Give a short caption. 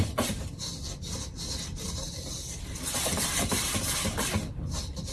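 A whisk stirring dry glutinous rice and cassava powder into liquid in a metal bowl makes a scraping, rasping rub. It swells and fades with the strokes and pauses briefly a few times.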